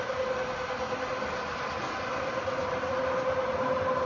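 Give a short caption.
Fellows 3 x 48 rack shaper running.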